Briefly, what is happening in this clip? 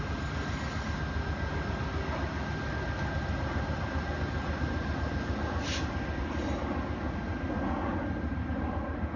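VIA Rail Canada GE P42DC diesel locomotive idling steadily at a standstill.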